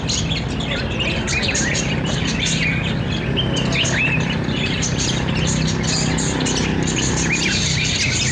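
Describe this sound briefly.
Budgerigars chattering: a continuous stream of short chirps and warbling calls.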